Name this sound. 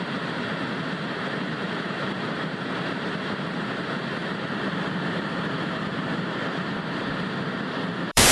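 static noise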